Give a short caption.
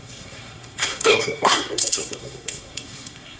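A stainless-steel plate used as a lid clinking against an aluminium kadai.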